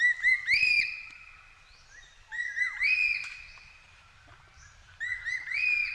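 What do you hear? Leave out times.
Blue magpie calling.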